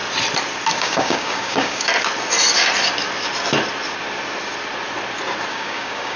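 Small clicks and rustles of wires and plastic crimp connectors being handled, then a plastic USB socket being fitted into a wooden panel, with one sharper click about three and a half seconds in. Quiet room tone after that.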